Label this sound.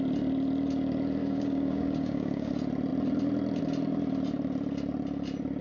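motorcycle engine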